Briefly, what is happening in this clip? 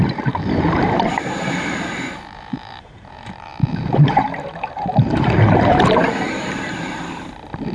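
Scuba diver breathing through a regulator underwater.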